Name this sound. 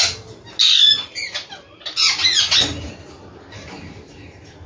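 parakeet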